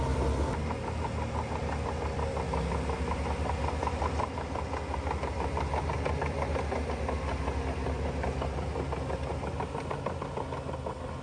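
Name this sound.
diesel engine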